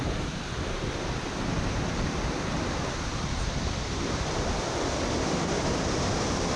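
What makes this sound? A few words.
stream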